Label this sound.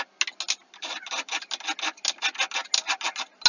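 hand sanding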